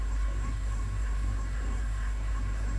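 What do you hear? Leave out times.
Steady electrical hum and hiss with a few constant thin tones over it, the line noise of a webcam audio feed; no bird calls or wing sounds stand out.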